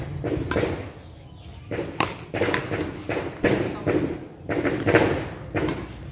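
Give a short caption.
Doubles badminton rally.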